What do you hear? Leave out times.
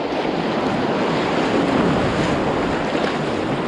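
River water rushing and splashing around a kayak, slowly growing quieter.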